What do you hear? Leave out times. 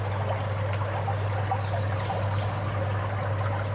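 Shallow stream trickling and splashing over stones, with a steady low hum underneath.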